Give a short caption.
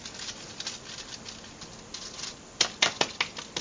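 Aluminum foil lining a baking dish crinkling and rustling as hands press and shape a raw meatloaf on it.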